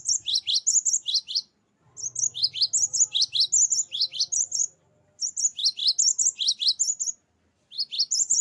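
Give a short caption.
Cinereous tit (gelatik batu, the Asian form of the great tit) singing.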